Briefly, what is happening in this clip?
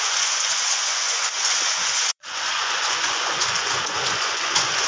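Heavy hail and rain pelting down.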